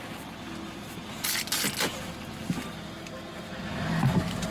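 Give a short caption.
A 2013 Mercedes-Benz SL63 AMG's twin-turbo V8 idling as a low steady hum inside the cabin.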